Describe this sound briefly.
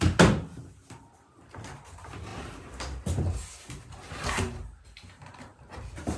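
Footsteps and sharp knocks on a wooden plank floor.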